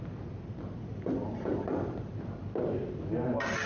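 Sport sabre blades clinking together in a few sharp separate strikes, then a louder, longer metallic clash near the end.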